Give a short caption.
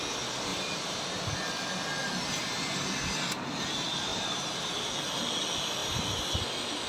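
Small battery-powered DC gear motor of a toy construction-kit car whirring steadily, with a few light knocks from the car being handled.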